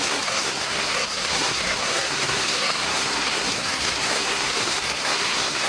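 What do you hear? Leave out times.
Heavy rain pouring steadily onto wet pavement and roofs, a dense, even hiss of drops with no let-up.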